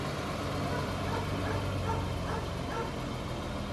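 A dog barking repeatedly, a quick run of short barks starting about a second in, over the steady hum of an idling truck engine.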